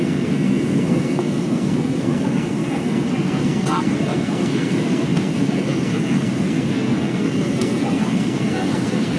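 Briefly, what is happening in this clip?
Steady cabin noise of an Airbus A320 airliner in descent: an even, deep rush of airflow and jet engine noise heard from inside the passenger cabin.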